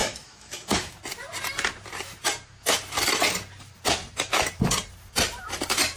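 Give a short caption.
A hoe chopping into stony soil to dig a drainage trench.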